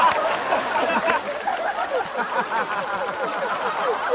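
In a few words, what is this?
crowd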